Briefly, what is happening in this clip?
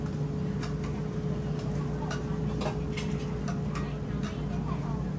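Oyster omelettes frying on a flat griddle, with irregular sharp clicks and scrapes of a metal spatula against the metal over a steady low hum.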